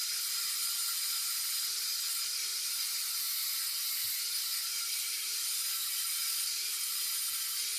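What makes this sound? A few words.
angle grinder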